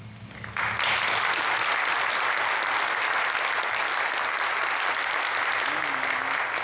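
Audience applauding: a dense patter of many hands clapping that starts suddenly about half a second in and stops just before the end.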